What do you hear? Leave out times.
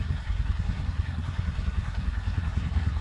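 Polaris Sportsman 500 ATV's single-cylinder four-stroke engine idling with an even, rapid exhaust pulse.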